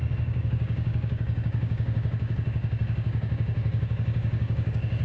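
A vessel's engine running steadily at a constant speed with a low, fast, even throb.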